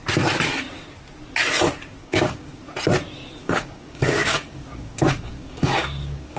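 Metal spoon stirring dry flour in a bowl: soft, short scraping swishes, a little under a second apart.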